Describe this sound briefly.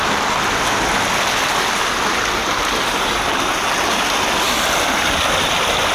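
Shallow creek water rushing and rippling over rocks, a steady even rush.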